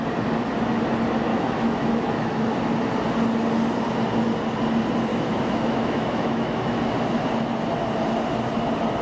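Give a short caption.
An 800 series Shinkansen pulling out of the station and gathering speed past the platform, with a steady rushing rumble of the moving train.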